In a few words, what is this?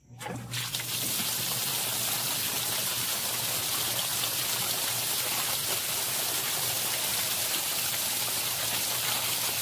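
sump pump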